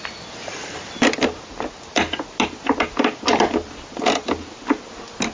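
A string of irregular clicks and light knocks, starting about a second in, from the rewired washing-machine stator and its rectifier wiring being handled and fitted onto the plastic tub.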